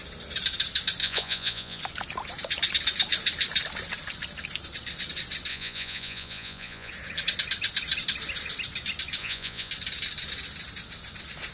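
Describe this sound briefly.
Night insects calling.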